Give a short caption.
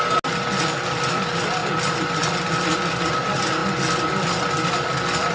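Envelope gluing machine running steadily: a fast, continuous clatter of its rollers, belts and linkages under a steady whine.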